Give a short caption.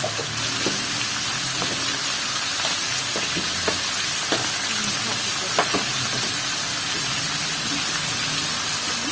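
Pork belly frying in an aluminium wok: a steady sizzle throughout, with a few light clicks.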